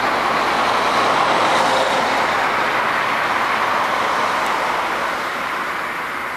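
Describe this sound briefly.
Boeing 747-8's four GEnx turbofan engines roaring at high power as the jet rolls down the runway.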